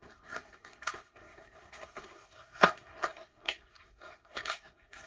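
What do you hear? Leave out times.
Cardboard doll packaging being handled as the doll is taken out of its box.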